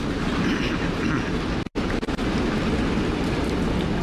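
Applause from a large audience, a dense, steady clatter that cuts out for an instant about two seconds in.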